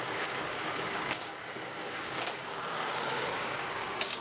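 Motorized booster of a plastic toy car track running with a steady whir, with a few sharp clacks of toy cars hitting the track, about a second in, midway, and twice near the end.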